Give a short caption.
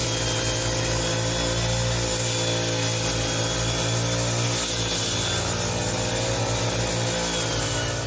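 ChuangChao backpack brush cutters running at high speed while cutting tall grass.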